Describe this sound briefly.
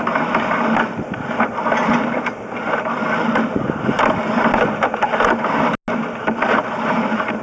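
Sewer inspection camera's push cable and camera head being pulled back up out of the drain pipe, rattling and scraping with irregular clicks.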